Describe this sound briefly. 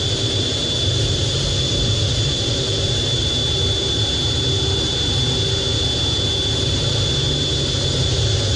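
Twin jet engines of an F/A-18 Hornet heard from inside the cockpit, running steadily at low power while the jet taxis on the carrier deck, with a steady high-pitched turbine whine over a broad rumble.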